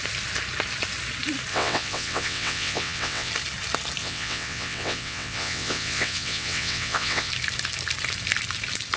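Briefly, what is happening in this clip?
Pieces of catfish frying in hot oil in a wok: a loud, steady sizzle full of crackling pops. It flares up as the fish goes into the pan, with occasional taps of a wooden spatula.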